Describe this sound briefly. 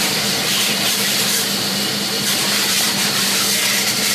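Steady background hiss with a low hum, broken by a few light clicks and taps of a hand tool on the motorcycle crankcase screws as they are tightened in a cross pattern.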